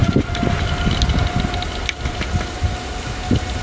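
Jet engines of a Boeing 787 airliner giving a steady whine as the aircraft moves slowly on the runway, with wind gusting on the microphone.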